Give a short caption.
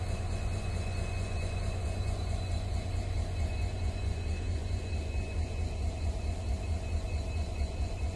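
WDP4 diesel locomotive's two-stroke EMD 16-cylinder engine idling with a steady, deep rhythmic throb.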